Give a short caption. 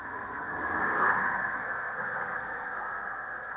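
A vehicle passing by.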